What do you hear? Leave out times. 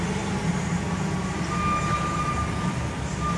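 Propane forklift engines running in a warehouse, a steady low drone.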